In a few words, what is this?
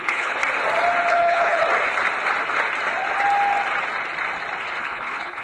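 audience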